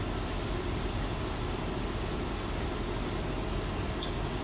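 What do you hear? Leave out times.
Metal tongs clicking and scraping against a stainless steel skillet as butter is pushed around the pan, over a steady low background noise. The clicks are short and scattered.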